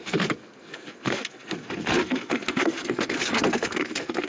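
Dense, irregular crackling and knocking with splashing water close to the microphone, as the boat is worked off a shallow oyster bar.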